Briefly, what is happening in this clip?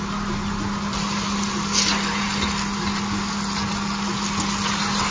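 Butter melting into hot oil in a steel pot, with a faint sizzle over a steady low hum. A few sharp clicks come through.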